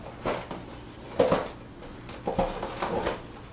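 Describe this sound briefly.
Curved styrene brick sheet rubbing and tapping against a foam board as it is pressed and fitted into a tunnel cut: a string of irregular short scrapes, crinkles and clicks.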